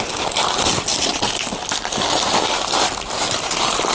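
Brown paper packaging crumpling and crinkling as it is handled and pulled open: an irregular run of crackles.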